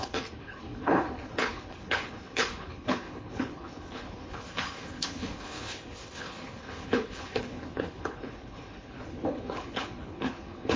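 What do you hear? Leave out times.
Close-up mukbang eating sounds.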